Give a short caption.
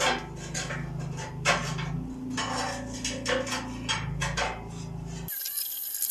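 Steel rods clicking and clinking against the sheet-metal body of a barbecue as they are handled and fitted, over a steady low hum.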